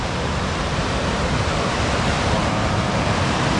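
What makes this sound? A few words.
rapids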